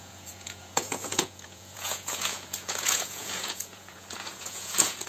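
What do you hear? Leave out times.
Scattered light knocks, clicks and rustles of framed pictures and boards being handled, over a steady low hum.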